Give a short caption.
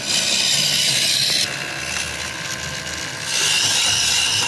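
MN99S remote-control 4x4 crawler's electric motor and gearbox whining in three bursts as it drives.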